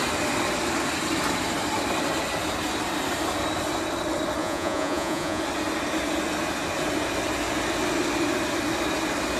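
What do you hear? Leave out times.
Model railway locomotive running along its track, its small electric motor whirring and wheels rolling on the rails with a steady noise.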